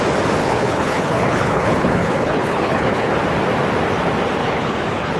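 Atlantic Ocean surf breaking and washing up the beach: a steady, even rush of water.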